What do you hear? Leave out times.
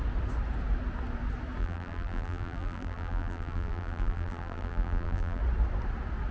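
City street ambience: steady noise of passing traffic with a low rumble underneath.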